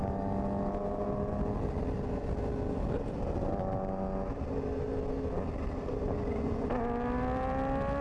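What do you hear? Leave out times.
Yamaha R1's inline-four engine with an aftermarket Competition Werkes exhaust cruising at freeway speed under heavy wind rush.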